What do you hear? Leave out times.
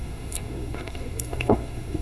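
Close-up mouth sounds: soft, wet lip smacks and scattered clicks as a white lip balm is worked against the lips.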